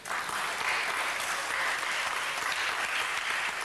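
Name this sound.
audience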